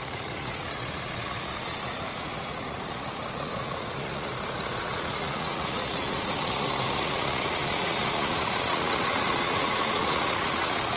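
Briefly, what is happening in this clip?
Scania R450 truck's diesel engine, a 13-litre inline six, idling steadily.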